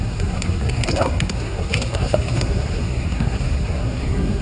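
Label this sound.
fish splashing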